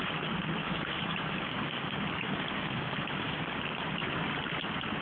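Small woodland brook babbling faintly: a steady trickle of running water with many small, irregular splashes and drips.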